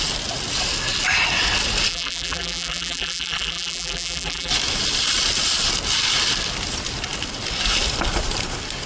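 Netting of a fish trap and a thin plastic bag rustling and crinkling in irregular bursts as live crucian carp are tipped from the trap into the bag, with a couple of sharp ticks near the end.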